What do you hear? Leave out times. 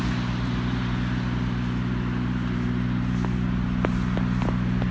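Snowplough and salt-spreading truck running on the street.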